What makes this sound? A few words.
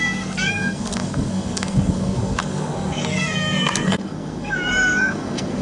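cat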